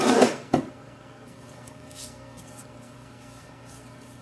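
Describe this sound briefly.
Short clatter and scrape of metal tool parts being handled and marked on a bench.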